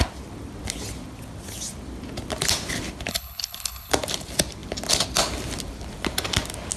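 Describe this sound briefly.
Fingers and fingernails handling a paper sheet of sticker nail forms: a string of sharp clicks and short paper rustles and scrapes.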